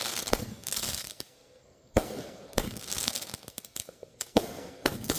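Consumer aerial fireworks going off: sharp bangs of bursting shells with long hissing stretches between them. A fast run of crackling reports starts near the end.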